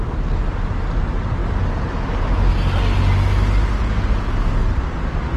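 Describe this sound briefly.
Street traffic: a steady wash of cars and motor vehicles going by, with a heavy low rumble.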